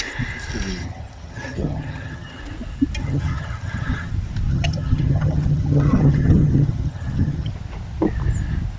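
Wind buffeting the microphone in an uneven low rumble that swells to its loudest about five to seven seconds in, with a few faint clicks from arrows and bow being handled.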